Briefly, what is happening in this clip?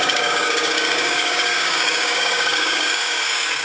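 A lathe tool cutting a spinning wooden piece on a wood lathe.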